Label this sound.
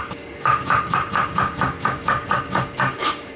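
knife chopping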